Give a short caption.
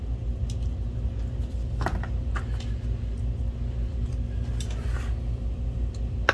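Scattered small clicks and metal taps of screws and a hand screwdriver being worked into a projector's sheet-steel chassis.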